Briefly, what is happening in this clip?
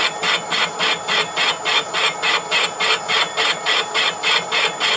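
Myford ML7 lathe machining a cast flywheel on its faceplate.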